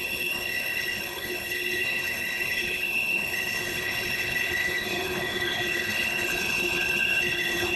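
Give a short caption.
Norfolk Southern coal hopper cars rolling around a tight curve, their steel wheels squealing steadily in several high, overlapping tones that drift in pitch as the cars pass, over the low rumble of the train.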